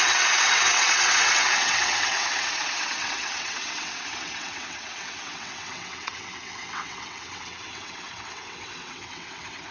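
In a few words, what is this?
car engine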